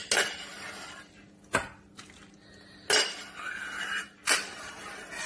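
Metal spoon scraping cooked rice out of a small stainless-steel saucepan and knocking against the pans: several sharp clinks, the loudest in the second half, with softer scraping between.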